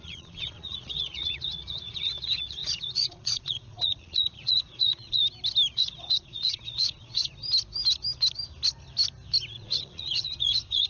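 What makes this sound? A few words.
duckling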